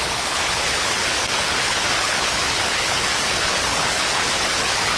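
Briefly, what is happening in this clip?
Steady, even hiss of noise that does not change, with a couple of faint ticks.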